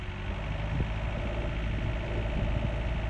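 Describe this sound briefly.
A sailing yacht's inboard engine running steadily as the boat motors under way with no sail up. A hiss of wind and water lies over the engine's low drone.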